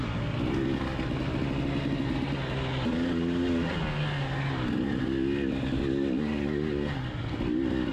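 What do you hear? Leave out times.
KTM off-road dirt bike engine under hard riding, revving up and dropping back over and over as the throttle is opened and closed and the gears change.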